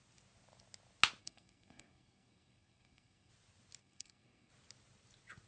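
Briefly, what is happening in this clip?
Close-miked hand handling: scattered sharp clicks and soft skin-and-fabric rustles as a chiropractor works a person's hand and fingers.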